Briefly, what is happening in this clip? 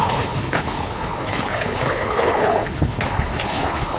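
Skateboard wheels rolling and carving on a concrete bowl: a steady rolling rumble broken by a dozen or so sharp clacks and knocks of the board.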